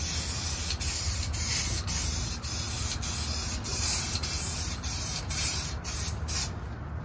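Aerosol spray paint can hissing in a run of short passes with brief breaks, stopping about six and a half seconds in, as touch-up paint goes onto a plastic snowmobile hood.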